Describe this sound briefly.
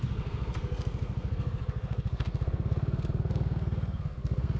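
Motorcycle engine running steadily while riding, a continuous low hum.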